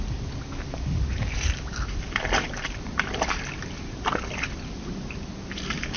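Rubber boots squelching and sloshing through wet mud and shallow puddle water, in a string of irregular steps that bunch together in the middle, over a steady low rumble.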